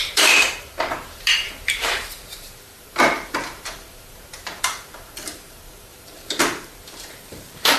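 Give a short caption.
Hard plastic clicks and clatter from a Duplo-block marble run, coming irregularly.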